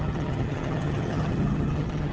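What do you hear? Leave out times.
Vehicle engine running steadily on the move, under a haze of wind and road noise.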